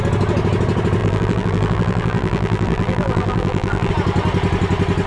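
Engine of a fishing bangka running steadily under way, with an even, rapid putter of about eight to nine beats a second.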